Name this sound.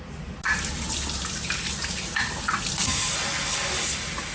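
water tap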